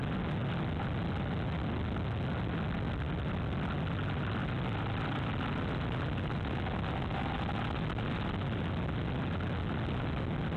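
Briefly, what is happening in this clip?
Motorcycle riding along at a steady road speed: loud, steady engine and wind noise heard from a camera on the moving bike.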